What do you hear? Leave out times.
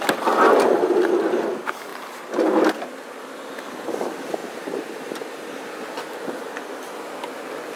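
Clunks, clicks and rattles of a minivan's seats and sliding door being handled.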